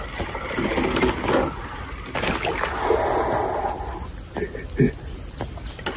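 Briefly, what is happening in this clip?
A giant snakehead splashing at the water's surface as it strikes, over a steady high-pitched chirring of insects.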